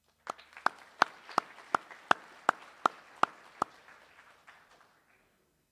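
Audience applause, with one nearby pair of hands clapping sharply about three times a second. The applause fades out about five seconds in.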